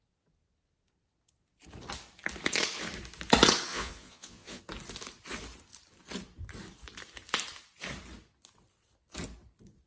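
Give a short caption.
Hands squeezing, stretching and pressing a thick slime mixed with clay: sticky squishing with many small clicks and pops.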